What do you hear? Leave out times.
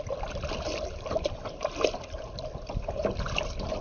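Lake water lapping and trickling against a kayak's hull while paddling, with small irregular drips and splashes and a few louder ones.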